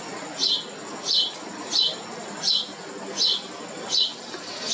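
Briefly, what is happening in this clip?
A small bird chirping steadily.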